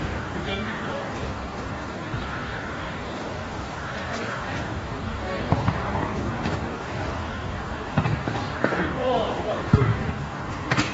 Poznan, Jana III Sobieskiego housing estate - afternoon match
an amateur soccer match played on a community field a warm Saturday afternoon. players taking a brake and then resuming the game.
Poznan, Poland, 1 March 2014